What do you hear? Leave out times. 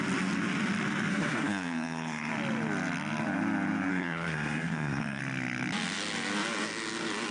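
Several MX2 motocross bikes running hard on a dirt track, their engines revving up and down in overlapping rising and falling pitches as they ride past.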